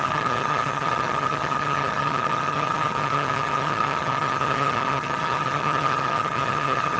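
Airbrushing equipment's motor running: a steady hum with a constant high whine, unchanging throughout.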